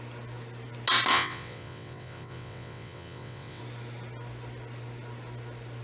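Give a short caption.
Small metal tools clinking against a hard surface on a fly-tying bench.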